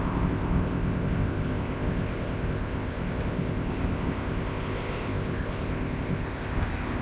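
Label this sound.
traffic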